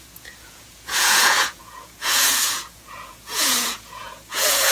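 Four short puffs of breath blown onto wet acrylic paint on a ceramic tile, pushing the paint across the surface.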